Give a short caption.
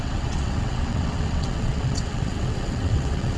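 A steady low background rumble, with a few faint light ticks now and then.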